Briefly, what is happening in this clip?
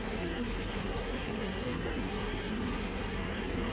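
Steady machine hum of an RER E double-decker train standing at the platform with its doors open, with a few fixed tones in it.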